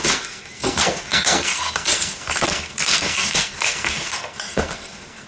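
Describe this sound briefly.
Crinkling and tearing of plastic wrap and cardboard as a sealed Bowman Sterling baseball card box is unwrapped and its flaps opened.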